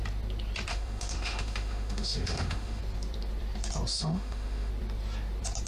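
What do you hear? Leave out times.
Computer keyboard typing in irregular clusters of keystrokes, over a steady low hum.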